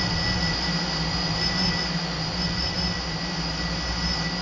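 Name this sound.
drone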